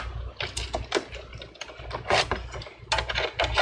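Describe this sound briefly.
Irregular clicks, taps and short scrapes of a thin metal pry tool against the plastic frame and LCD panel edge of an all-in-one computer as the screen is worked loose.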